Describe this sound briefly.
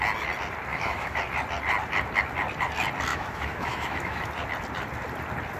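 A large flock of greater flamingos honking and chattering, many birds calling at once, with louder single calls standing out now and then.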